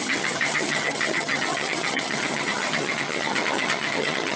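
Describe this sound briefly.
Miniature live steam locomotive train passing.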